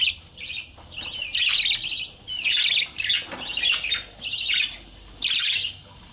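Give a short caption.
Budgerigars chirping.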